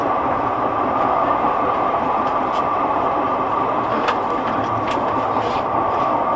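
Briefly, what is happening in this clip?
A Calgary C-Train light rail vehicle, a Siemens-Duewag U2, heard from its driver's cab while running along street track: a steady running hum with a few scattered clicks from the wheels on the rails.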